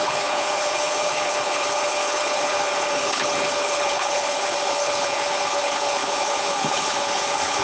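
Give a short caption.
Zanussi ZDT41 dishwasher running its wash cycle.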